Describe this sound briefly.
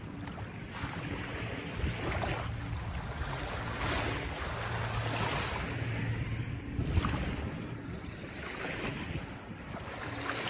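Small lake waves lapping and washing up onto a gravel shore.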